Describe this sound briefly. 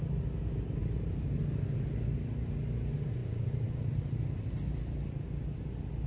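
Low, steady rumble of a motor vehicle's engine passing off-screen.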